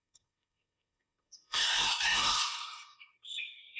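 Green junglefowl rooster crowing once, about halfway through: a loud two-part call lasting under a second. A quick run of short high chirps follows near the end.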